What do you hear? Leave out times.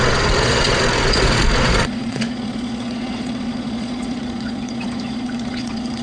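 Compact twin-tub washing machine's spin dryer running with a steady motor hum, while water rushes out through its drain tube into a bucket.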